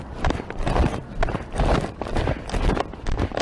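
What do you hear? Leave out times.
Handling noise from a covered camera being jostled.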